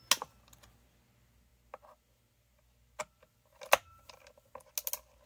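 Metal hand tools clinking and knocking against the chainsaw's metal parts: about eight sharp, separate knocks, some ringing briefly, with a quick cluster of three near the end.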